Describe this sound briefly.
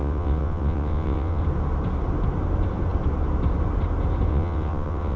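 Steady road noise inside a car cruising at highway speed: a low, even rumble of tyres on the pavement and the running car.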